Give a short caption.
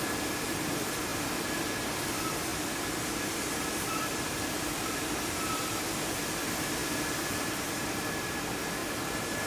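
Oil refinery process machinery (pumps and pipework) running: a steady, even hiss with a constant hum and a steady higher tone.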